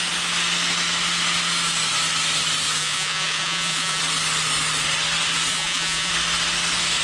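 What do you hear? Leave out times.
Angle grinder running steadily with a high whine, grinding paint off a steel truck body's edge down to bare metal to prepare it for welding.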